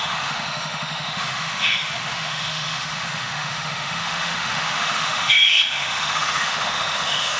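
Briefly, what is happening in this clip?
Street traffic: auto-rickshaw, motorbike and bus engines running as they pass, with several short horn toots.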